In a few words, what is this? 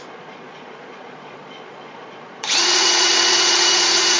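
rotary tool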